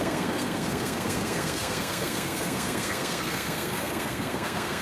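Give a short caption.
Freight train cars rolling past: a loud, steady rumble of steel wheels on the rails.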